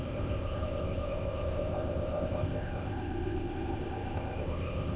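Dubai Metro train pulling out of a station and gathering speed, heard inside the carriage: a steady low rumble of wheels on the track, with the electric traction motors whining in several steady tones.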